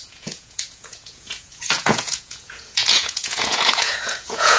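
Thin plastic water bottle crinkling and crackling as it is gripped and drunk from, in several bursts from about two seconds in, loudest around three seconds, after a few faint clicks.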